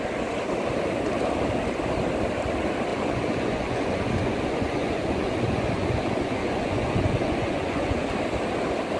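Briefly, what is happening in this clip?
Sea surf washing in over a wide, flat, shallow beach: a steady, unbroken rushing noise with a low rumble underneath.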